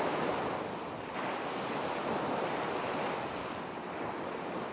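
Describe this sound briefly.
Ocean surf breaking on a sandy beach.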